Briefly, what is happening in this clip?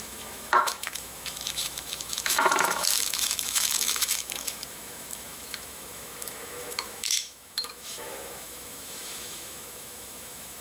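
Small-scale kitchen handling sounds: several sharp clinks of tiny glassware and utensils.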